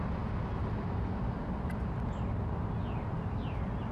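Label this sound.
woodpecker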